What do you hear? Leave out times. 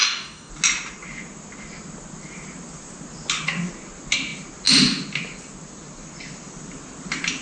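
Scattered small clicks, taps and knocks from hands working on the cables and plastic and metal fittings of a Bluerock core drill on its stand.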